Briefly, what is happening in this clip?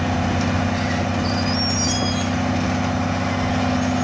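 Case CX330 excavator's Isuzu six-cylinder turbo diesel running steadily, with metallic clanking and squealing from the machine as it moves.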